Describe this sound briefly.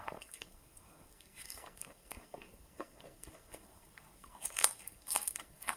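Close-miked eating of pan-fried galbi and shrimp dumplings and spicy kimchi noodles: steady biting and chewing with many small wet mouth clicks.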